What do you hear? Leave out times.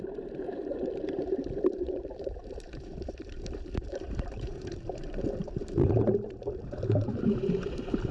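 Muffled underwater sound of sea water sloshing and bubbling around a camera held just below the surface by a snorkeler.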